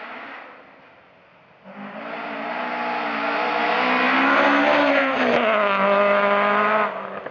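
Ford Escort Mk2 rally car driven flat out on a gravel stage, its engine note growing loud as it closes in and passes, dropping sharply about five and a half seconds in, then falling away as it goes off.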